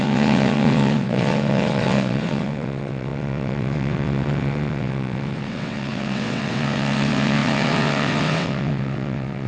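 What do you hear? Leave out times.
Lifted Ford mud truck's V8 engine revving hard through a mud pit, its pitch rising and falling.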